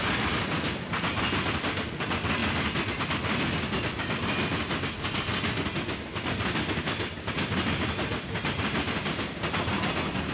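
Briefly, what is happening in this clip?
Freight train cars rolling past close by.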